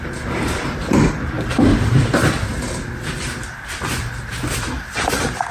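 A few short knocks or thumps over faint steady background noise: one about half a second in, another about one and a half seconds in, and a small cluster near the end.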